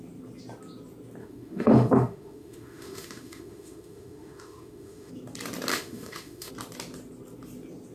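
Plastic snack wrapper crinkling as it is pulled open, in a run of crackles about five and a half seconds in. Earlier, about one and a half seconds in, a loud double thump, the loudest sound here.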